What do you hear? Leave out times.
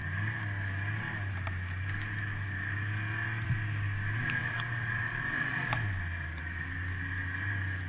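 Snowmobile engine running under constantly changing throttle while riding through deep powder, its pitch rising and falling.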